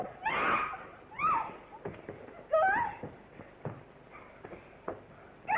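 High voices crying out and shrieking in short bursts during a scuffle, with a few sharp knocks between the cries and more cries near the end.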